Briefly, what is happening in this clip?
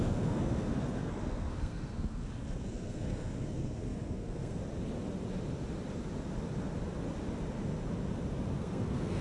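Ocean surf breaking and washing up the beach, mixed with wind buffeting the microphone.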